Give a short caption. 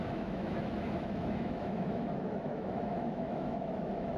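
Tokyu 8500 series train with Hitachi traction motors heard from inside the car, running in the subway tunnel: steady motor and wheel-on-rail noise with some clickety-clack.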